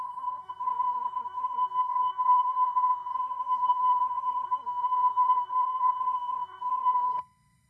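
Steady pure test tone, a broadcast line-up tone between TV commercials on videotape, holding one pitch and cutting off suddenly about seven seconds in.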